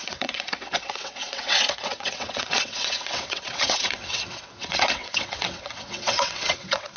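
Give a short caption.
Clear plastic packaging crinkling and tearing as popsicle moulds are unwrapped by hand: a run of sharp irregular rustles.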